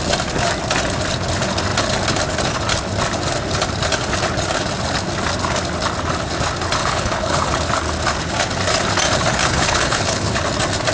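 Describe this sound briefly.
City street ambience: steady traffic and engine noise, with a constant mid-pitched hum and scattered short clicks and knocks.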